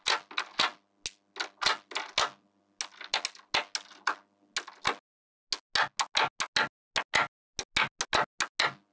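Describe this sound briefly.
Small magnetic balls clicking sharply as they snap together, in irregular runs of clicks.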